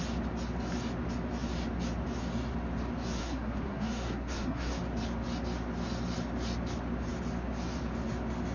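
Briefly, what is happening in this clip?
Fine paintbrush stroked lightly across a canvas, giving many faint, short scratches over a steady low hum.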